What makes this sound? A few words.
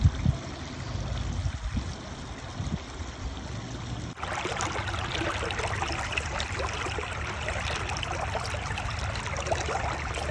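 creek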